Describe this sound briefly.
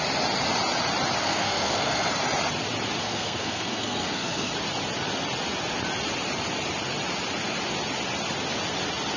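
Park fountains splashing: a steady rush of falling water spray.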